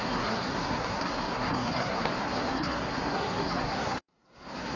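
Steady outdoor city background noise, an even hiss with a faint high whine, which drops out to silence about four seconds in and fades back up.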